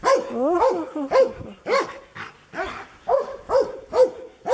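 Seven-week-old puppies barking and yipping at play: a run of short, high barks, roughly two a second.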